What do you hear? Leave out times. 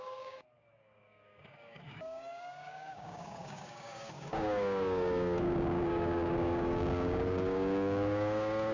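Engine of a Red Bull Formula One showcar heard from trackside, its note repeatedly climbing and falling in pitch as the car speeds up and slows through the corners.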